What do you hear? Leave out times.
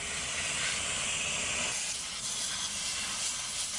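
CNC plasma cutter's torch arc cutting thin galvanized sheet with water cooling.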